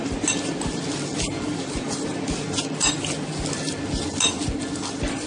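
Hand kneading mashed boiled potato in a white fluted bowl: a few sharp clicks of hand or nails against the bowl, two louder ones about two and a half and four seconds in, over a faint steady hum.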